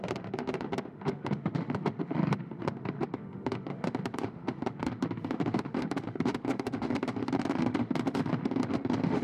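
Fireworks going off in quick succession: a dense run of sharp bangs and pops, over a steady low rumble.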